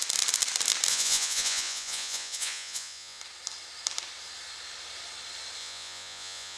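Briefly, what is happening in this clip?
Black Cat M1 Abrams fountain firework spraying sparks with a steady hiss.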